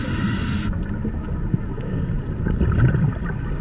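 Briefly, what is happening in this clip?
Scuba diver breathing through a regulator, heard underwater.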